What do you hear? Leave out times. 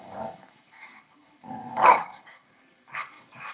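Small dog growling and barking in about five short bursts.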